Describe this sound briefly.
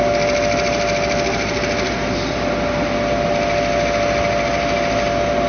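SP-ZD4500x2500 automatic jumbo folder gluer running with corrugated board being fed through it: steady mechanical running noise with a steady motor whine.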